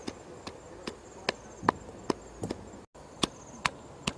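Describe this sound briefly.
Wooden pestle pounding chili paste in a mortar by hand.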